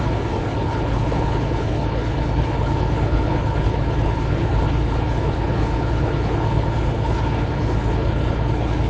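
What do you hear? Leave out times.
Steady low drone of a semi truck's diesel engine and tyre and road noise, heard inside the cab at highway cruising speed.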